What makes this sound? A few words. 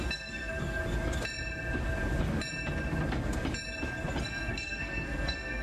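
steam locomotive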